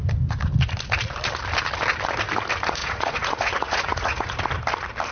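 A crowd applauding: many hands clapping in a dense patter that builds about a second in and tapers off near the end.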